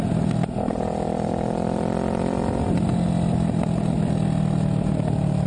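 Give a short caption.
Kawasaki ER-6n's parallel-twin engine running loud through an Akrapovic replica exhaust with its dB killer removed.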